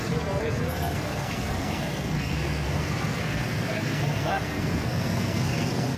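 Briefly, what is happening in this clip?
Busy street traffic: motorcycle and car engines running and passing close by in a steady stream, with people's voices mixed in.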